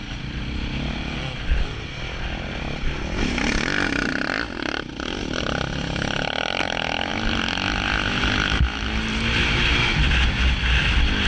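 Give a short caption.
KTM enduro motorcycle engine revving up and down as the bike is ridden over a dirt track, with a few sharp knocks from the bike going over bumps.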